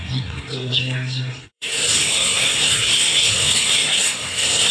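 Small birds chirping over a low steady hum. About two seconds in, the sound cuts out for a moment and is followed by steady outdoor background noise with a high hiss.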